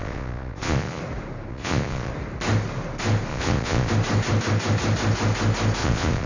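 A compact rifle firing: a few single shots about a second apart, then the pace picks up into a rapid string of about four to five shots a second from about three and a half seconds in.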